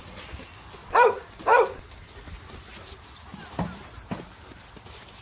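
A German Shepherd barks twice in quick succession, about a second in, over steady background noise. Two short soft knocks follow a couple of seconds later.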